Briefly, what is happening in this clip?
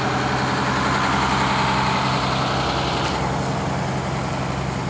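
1988 Crown Coach school bus's diesel engine idling steadily, with a constant deep hum.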